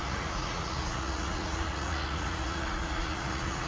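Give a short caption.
Electric heat gun running steadily, its fan blowing with a constant motor hum, while it heat-shrinks ceramic tint film onto a car's rear window.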